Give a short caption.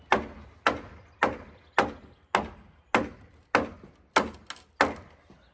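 A tool striking wood.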